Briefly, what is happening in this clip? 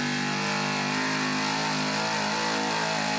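Modified Ford F-250 pickup's engine running at high, steady revs under full load while it drags a weight-transfer sled.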